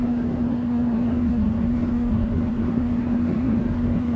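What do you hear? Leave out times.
A steady machine hum, one constant low tone over a low rumble, unchanging throughout.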